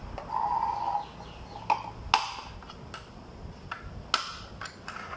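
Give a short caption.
A metal tool tapping and punching into the lids of metal motor-oil tins to open them: a string of sharp metallic clicks and knocks.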